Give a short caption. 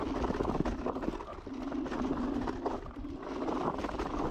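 Riding a Yugen RX11 electric scooter: steady wind rush and buffeting on the microphone with road rumble, and a low hum that comes and goes.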